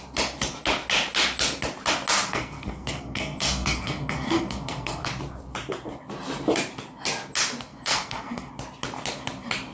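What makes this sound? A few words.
hand clapping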